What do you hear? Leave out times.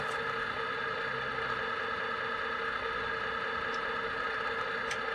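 Steady engine-like idling hum made of several constant tones.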